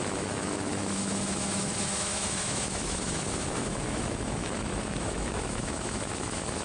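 DJI Phantom quadcopter's motors and propellers humming steadily as it hovers, picked up by the onboard camera, with wind rushing over the microphone. The low hum eases for a few seconds mid-way while the wind noise stays.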